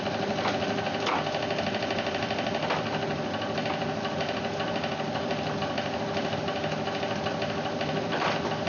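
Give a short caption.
A steady electric motor hum with a fine, fast rattle, with scattered sharp clicks of plastic and metal as the air conditioner's front casing and screws are worked by hand.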